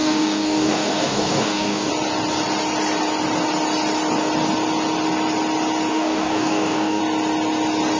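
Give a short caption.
Black+Decker electric pressure washer running, its pump motor giving a steady hum over the hiss of the water jet.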